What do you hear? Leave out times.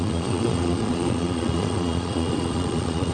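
Steady turbine rumble with a constant high whine, typical of a parked Antonov An-124-100's auxiliary power unit running on the ramp while its nose visor is raised.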